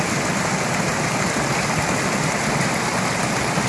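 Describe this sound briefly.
A small hill stream in spate rushes and splashes steadily over rocks.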